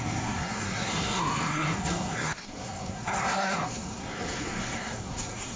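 White domestic geese honking: a short honk about a second in, then a louder, longer honk a little after the middle.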